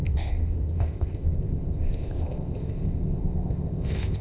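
Steady low hum of a car's idling engine, heard from inside the cabin. Brief soft rustles come a moment in and again near the end, as the pizza sub is pulled apart over its foil-lined box.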